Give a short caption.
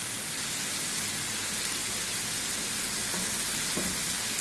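Chicken hearts sizzling steadily in oil in a non-stick frying pan on a turned-down gas flame.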